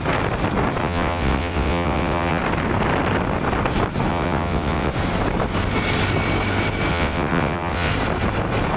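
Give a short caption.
Steady wind rushing over the microphone, with road and engine noise from a moving vehicle.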